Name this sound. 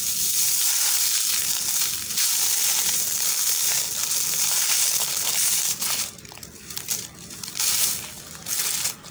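paper and sand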